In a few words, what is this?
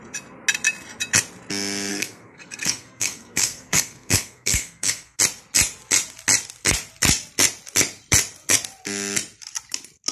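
arc welder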